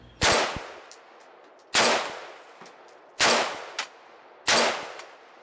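Five shots from a CMMG Endeavor .308 semi-automatic rifle, fired about one to one and a half seconds apart, each sharp report dying away over about half a second.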